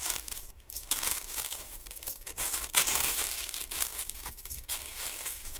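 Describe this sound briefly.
Small plastic zipper bag crinkling in irregular rustles as hands dig into it and pull out catfish nuggets coated in fish fry breading.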